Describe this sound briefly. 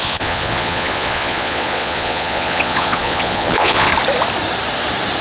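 A shallow, stony river running steadily, a constant rush of flowing water.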